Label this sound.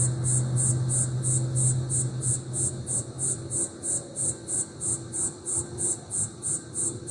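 cricket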